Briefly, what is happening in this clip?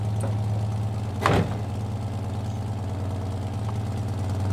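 A motor vehicle's engine running steadily at low speed.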